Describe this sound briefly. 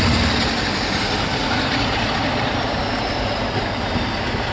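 Full-size diesel locomotive hauling a train of coaches past at close range, its engine running with a deep, steady note.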